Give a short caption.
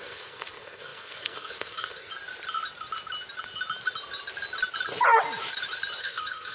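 Pack of Porcelaine hounds giving tongue on the scent of a hare.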